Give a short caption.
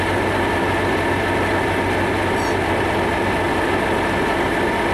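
Class 67 diesel locomotive's two-stroke V12 EMD engine running steadily, with a constant high whine over the engine noise.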